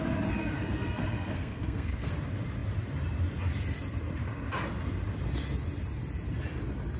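BNSF double-stack container freight cars rushing past at speed: a steady, heavy rumble of steel wheels on rail, with a sharp clack a little over halfway through.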